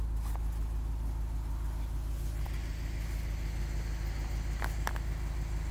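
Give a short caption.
A vehicle engine idling as a steady low hum.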